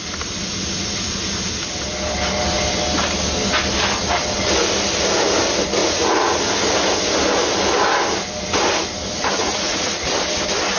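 Gravity-feed pneumatic spray gun spraying paint onto a car's front panel: a steady hiss of compressed air and atomised paint.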